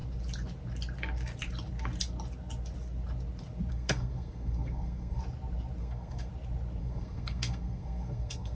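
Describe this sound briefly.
Close-miked chewing of fresh fruit and bites into watermelon slices: many short, wet crunches and mouth clicks at irregular intervals, over a steady low hum.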